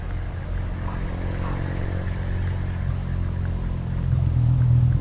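An engine running steadily with a low hum, growing louder about four seconds in.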